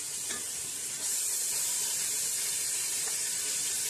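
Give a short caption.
Raw beef mince frying in hot oil with onions and cumin in a pressure cooker, with a wooden spatula stirring and tapping.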